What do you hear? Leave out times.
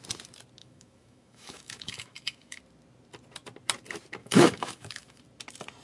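Cardboard shipping case being handled and opened.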